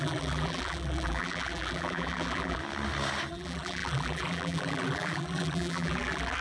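Radio-controlled model helicopter flying aerobatics high overhead: its rotor and motor drone steadily, the pitch and loudness shifting a little as it manoeuvres.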